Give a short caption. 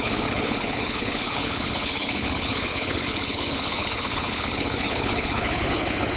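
Engine-driven homemade table circular saw running steadily, its blade ripping mahogany lengthwise into rafter stock. The higher cutting hiss swells several times as the wood is pushed through the blade.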